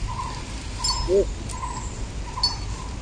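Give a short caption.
Elephant's metal chains clinking now and then as the elephant shifts and the mahout climbs down.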